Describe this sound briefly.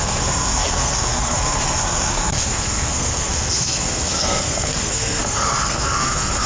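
Steady high-pitched drone of insects.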